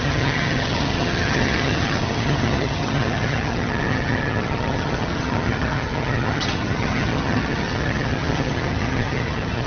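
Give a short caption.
Off-road vehicle driving slowly through snow, its engine running with a steady low drone. A few sharp knocks and clicks cut through it now and then.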